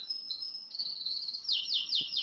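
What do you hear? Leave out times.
Canary singing.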